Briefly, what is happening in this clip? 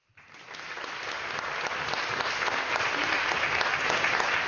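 Audience applauding.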